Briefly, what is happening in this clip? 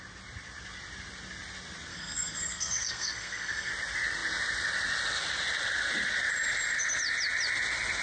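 OO gauge model train, a Princess Royal class locomotive hauling coaches, running along garden track.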